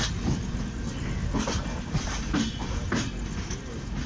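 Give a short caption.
Mysuru–Chennai Shatabdi Express running at speed, its wheels clattering over rail joints and points in a fast, uneven run of clicks.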